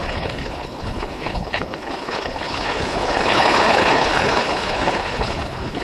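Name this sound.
skis on snow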